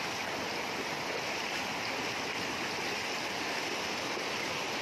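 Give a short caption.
Muddy floodwater rushing steadily across a flooded road.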